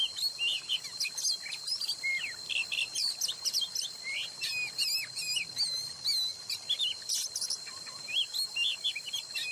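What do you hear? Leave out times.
A dense chorus of many small birds chirping and twittering in quick, overlapping calls, over a constant high-pitched steady tone.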